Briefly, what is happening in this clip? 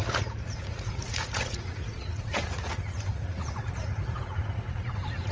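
Wading and groping by hand in shallow muddy water among water hyacinth: scattered soft splashes and clicks over a steady low rumble.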